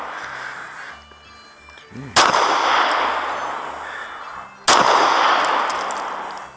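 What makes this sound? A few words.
pistol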